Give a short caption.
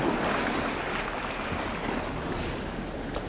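Lake waves washing steadily against shoreline rocks, with wind rumbling on the microphone.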